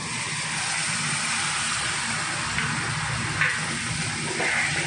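Water poured into a hot kadai of fried masala paste and oil, sizzling steadily as it hits the hot oil. The masala has been fried until the oil separates.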